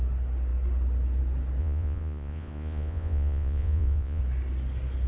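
Low steady rumble of a vaporetto water bus under way, dipping briefly about two seconds in.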